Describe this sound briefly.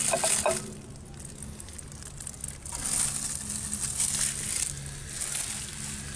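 Cookware handling while preparing food.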